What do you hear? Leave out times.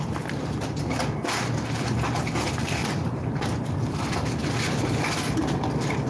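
Scattered light clicks and taps of hands working wires at the terminal blocks of an elevator control cabinet, over a steady low hum.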